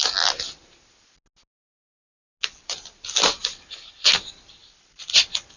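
Disposable plastic gloves being peeled off the hands: faint crinkling rustles, one near the start and then a few short crackles, the sharpest a little past the middle.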